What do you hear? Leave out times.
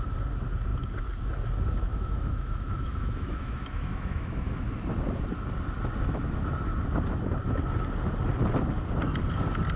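Wind rushing and buffeting over the microphone at descending speed, a dense low rumble with a steady high-pitched tone running through it.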